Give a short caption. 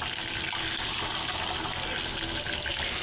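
Mutton and vegetables sizzling in an aluminium pressure cooker pot while a wooden spatula stirs them, with a few sharp clicks of the spatula against the pot.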